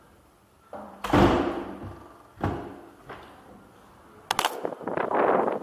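Metal-framed glass door being worked and pushed open: a heavy knock that rings on, two lighter knocks, then a rapid triple clack of the latch about halfway through, followed by about a second of rushing noise as the door swings open.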